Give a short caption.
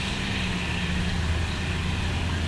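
A car engine running at low revs.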